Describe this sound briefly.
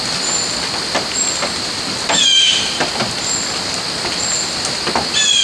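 Wet-forest ambience.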